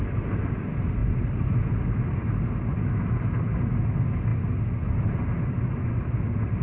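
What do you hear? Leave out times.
Steady road and engine noise of a car driving at highway speed, heard inside the cabin as an even low drone.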